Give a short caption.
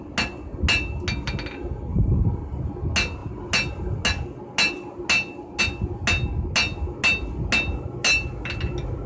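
Hand hammer striking red-hot knife steel on an anvil: a couple of blows.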